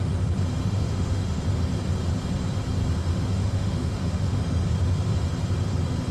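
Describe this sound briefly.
Steady low rumble with a fainter hiss in an Airbus A320 flight simulator cockpit: the simulated airliner cabin noise of engines and airflow while the autopilot flies a descent, unchanging throughout.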